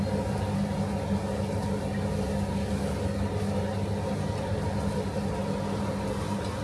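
A steady low mechanical hum, like a motor or engine running at constant speed.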